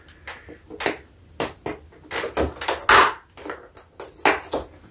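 Clear plastic blister tray crinkling and clicking as bits of tape are picked and peeled off it: a string of short irregular crackles, with one louder crackle about three seconds in.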